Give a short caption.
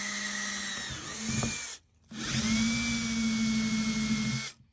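Milwaukee cordless drill running in two spells, drilling screw holes through the clear plastic base plates of shower-rod mounting flanges. The motor's whine dips in pitch as the bit bites.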